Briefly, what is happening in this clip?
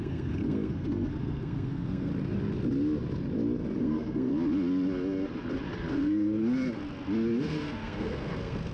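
Dirt bike engine ridden hard on a race trail, its revs rising and falling again and again with throttle and gear changes.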